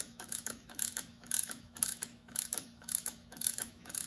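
Small ratchet wrench clicking in short runs, stroke after stroke, as a nut is ratcheted down a bolt to draw a hose-clamp-squeezed polyurethane shock bushing into the shock eye.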